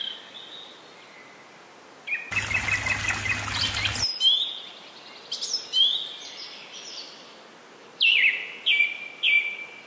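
Birds chirping: short calls that slide down and settle on a brief held note, coming in clusters and ending in a run of about five near the end. A burst of rushing noise lasts about a second and a half, about two and a half seconds in.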